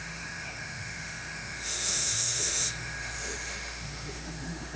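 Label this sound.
hair clipper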